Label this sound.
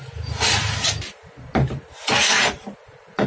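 hand plane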